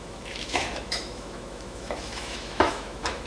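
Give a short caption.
Kitchen knife knocking and clicking on a cutting board as raw steak is cut into cubes, in scattered irregular strokes.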